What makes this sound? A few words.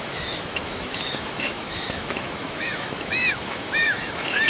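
penguin chick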